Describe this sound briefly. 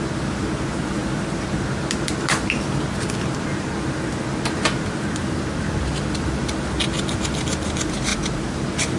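Small scissor tips scraping and breaking up pressed eyeshadow powder in a compact palette: scattered short scratchy strokes and sharp clicks.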